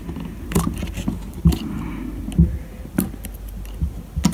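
Small clicks and taps of fingertips pressing the replacement Lightning connector assembly and surrounding parts into place inside an opened iPhone 6. About half a dozen scattered clicks, with a quick pair near the end.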